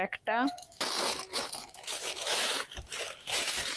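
Thin plastic clothing packet crinkling and rustling as it is handled and opened, an irregular rustle lasting about three seconds after a brief word.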